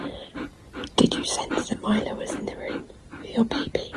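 Alaskan malamute panting softly in quick, regular breaths, with a sharp click a little over a second in.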